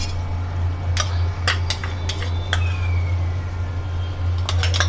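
A metal spoon clinking and scraping against a metal cooking pot as a ground masala paste is scraped into it: scattered sharp clicks about a second in, then a quick cluster near the end, over a steady low hum.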